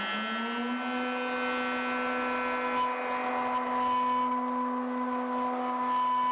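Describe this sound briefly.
Mazak Hypersonic 1400L high-speed machining center milling.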